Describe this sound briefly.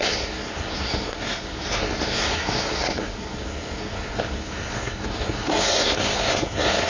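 Pekingese dog sniffing with its nose right at the microphone, in short noisy bursts.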